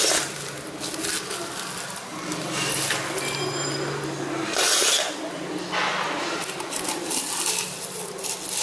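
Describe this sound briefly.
Fingers squeezing, stirring and scraping slime full of small foam beads in a plastic cup: a steady run of crackly, rustling and squishy noises.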